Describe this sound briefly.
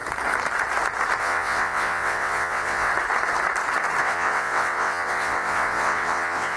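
An audience applauding: a steady round of clapping that starts abruptly.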